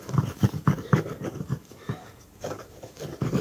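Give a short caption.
Tip of a glue bottle scratching and rubbing against the lining inside a sneaker's heel as glue is spread, with rustling of the fabric and padding being held back, in short irregular strokes.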